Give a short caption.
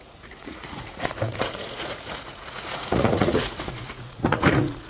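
Thin plastic dry-aging bag crinkling and crackling in irregular bursts as it is peeled off a dry-aged ribeye loin, the film stuck to the meat's hardened, dried crust.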